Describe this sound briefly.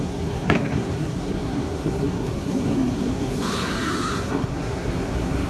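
Holztek PRO-R1V9F CNC nesting router with automatic loader running, a steady machine hum with several fixed tones.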